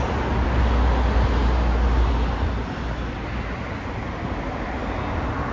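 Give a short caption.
Road traffic passing on the street.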